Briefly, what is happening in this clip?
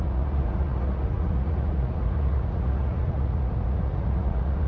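Scania R520 truck cruising at motorway speed, heard from the cab: a steady low engine drone with tyre and road noise.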